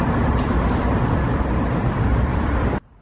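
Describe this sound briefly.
Steady street traffic noise with a low engine hum from motor vehicles.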